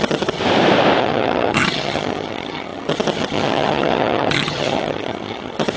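Fireworks battery (batteria alla bolognese) being fired: sharp bangs of bursting shells, a fresh bang or quick cluster of several about every one and a half seconds, over a continuous crackle.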